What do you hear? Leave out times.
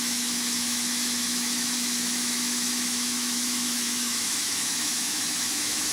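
GE90-115B turbofan on a Boeing 777-300ER running on the ground.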